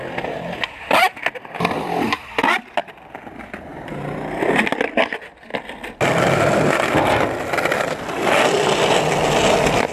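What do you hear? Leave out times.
Skateboards on concrete: wheels rolling with sharp clacks from tail pops, landings and board hits.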